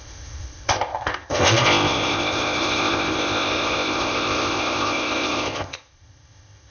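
Necchi Q132A sewing machine stitching a straight stitch through a thick stack of folded denim. A few clicks come about a second in, then the machine runs at a steady, fast rhythm for about four seconds and stops abruptly.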